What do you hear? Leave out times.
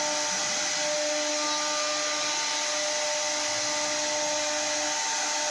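Four router spindles of a multi-head 4-axis rotary CNC router carving turning wooden blanks: a loud, steady high whine over the hiss of wood being cut.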